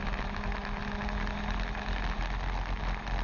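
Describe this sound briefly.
Racing kart engine running hard at speed, its pitch holding nearly steady with only slight rises and dips, over steady wind and road rush on an onboard microphone.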